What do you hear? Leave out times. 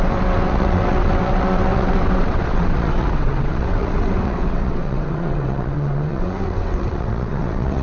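1980s Proton Saga race car's four-cylinder engine heard from inside the cabin, running hard at high revs.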